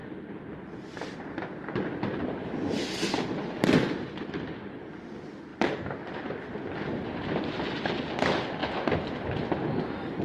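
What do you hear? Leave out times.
New Year's Eve fireworks and firecrackers: many scattered bangs and pops over a steady crackle.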